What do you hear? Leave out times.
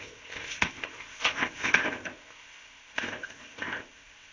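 Ginger and spices sizzling in hot ghee in a steel pan, with a steel spoon scraping and knocking against the pan in irregular strokes.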